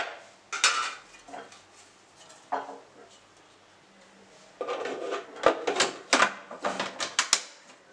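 Bajaj food processor run in short pulses to finely chop onion, ginger, garlic and green chilli. Irregular clattering strokes, with a denser half-second burst near the end.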